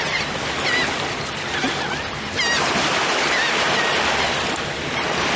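Beach soundscape: a steady wash of surf with seagulls calling several times. The surf grows louder about two and a half seconds in, as a wave breaks.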